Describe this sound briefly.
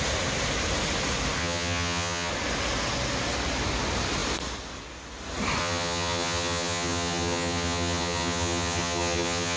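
Stadler FLIRT electric multiple unit pulling away.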